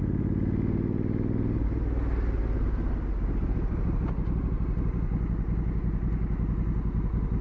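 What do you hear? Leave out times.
Honda CRF1100L Africa Twin's parallel-twin engine under way.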